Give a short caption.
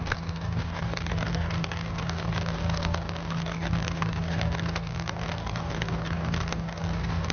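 Rain falling steadily, with many small drop ticks, over a steady low drone of the diesel-powered passenger train running.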